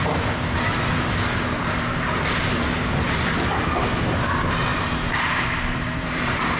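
Ice hockey skates scraping and carving on the rink ice, with a few sharper scrapes, over the steady hum of the rink.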